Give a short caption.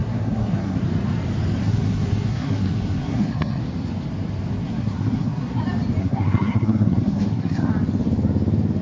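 A motor vehicle engine running nearby on a street: a steady low rumble.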